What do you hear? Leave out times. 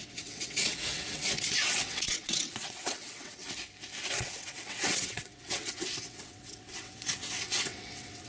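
Snap-off utility knife blade cutting through a hard felt pad.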